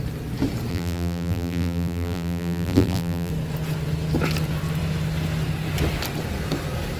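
A steady low hum, with several sharp clicks of a cooking utensil against a metal stockpot as the simmering vegetables and beef are turned, the loudest about three seconds in.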